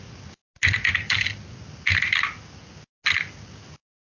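Typing on a computer keyboard: three short runs of keystrokes about a second apart, with the sound cutting out completely between them.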